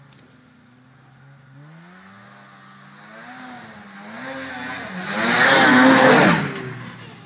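Snowmobile engine revving up and down, growing louder to a peak about six seconds in, then dropping away quickly.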